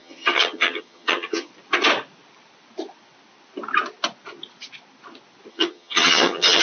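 Handling noise as a petrol sample tin and pipette are packed away and the airtight sample container is closed: a run of sharp clicks, knocks and scrapes, busier and louder near the end.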